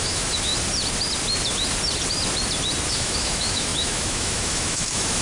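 A small songbird singing faintly: a rapid string of short, high chirping notes, about four a second, lasting about four seconds. About four and a half seconds in there is a single short, sharp click.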